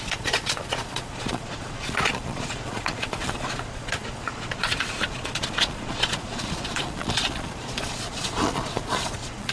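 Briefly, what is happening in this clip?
Origami paper being folded and creased by hand, giving irregular crinkles, rustles and soft taps that come in spells, over a faint steady low hum.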